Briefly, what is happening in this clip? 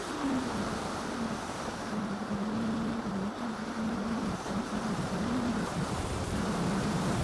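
Electric motor and propeller of an AXN foam FPV plane buzzing in flight, the pitch wavering up and down with throttle, over a steady rush of wind across the airframe.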